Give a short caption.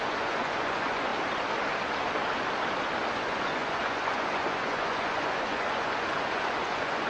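Sierra Nevada mountain creek flowing: a steady, even rush of water with no breaks or changes.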